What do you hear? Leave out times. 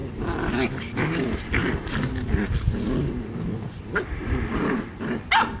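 Black Russian Terrier puppies play-growling as they wrestle.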